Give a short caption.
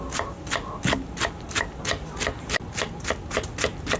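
Kitchen knife chopping through pineapple, carrot and onion onto a thick round wooden chopping block.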